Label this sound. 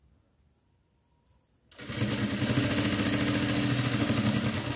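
sewing machine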